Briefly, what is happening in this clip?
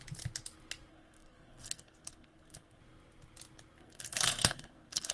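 Foil Pokémon booster pack wrapper crinkling and crackling in the hands as it is torn open.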